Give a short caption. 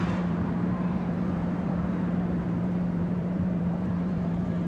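Road traffic queuing and creeping past.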